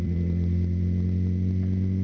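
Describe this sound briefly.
Suzuki GSX-R 750 motorcycle's inline-four engine running at a steady pitch while riding, heard from the rider's position.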